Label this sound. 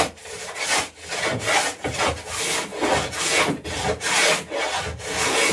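woodworking hand tool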